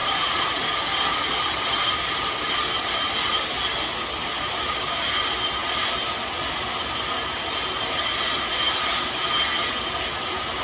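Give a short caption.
Cervelo road bike's tyre spinning fast on InsideRide rollers under a hard effort: a steady whir with a faint high whine.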